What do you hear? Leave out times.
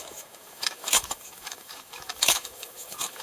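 Ice-climbing hardware clinking and jingling.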